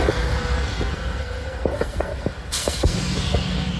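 Freight train rolling slowly past, led by a locomotive in Santa Fe warbonnet paint: a low rumble with a run of sharp clicks and knocks from the wheels on the rails. A steady low hum comes in about three seconds in.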